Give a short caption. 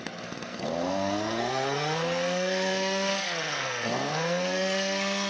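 Maruyama MBC235 two-stroke brush cutter engine (32 mm bore, 23 cc) running. It idles.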